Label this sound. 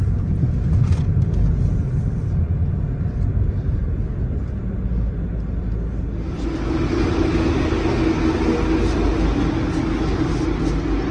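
car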